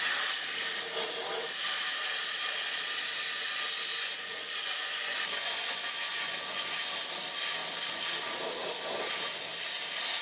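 Compressed-air blow gun hissing steadily as it blows machining debris out of the bolt holes and passages of a Chevy 350 cast-iron engine block; the hiss cuts off suddenly near the end.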